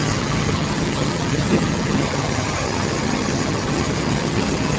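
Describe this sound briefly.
Swollen Megunticook River floodwater rushing and churning in a steady turbulent wash.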